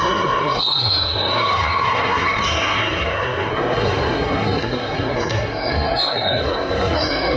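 Basketball bouncing on a hardwood gym floor in uneven thumps, with sneakers squeaking on the court in a large, echoing hall.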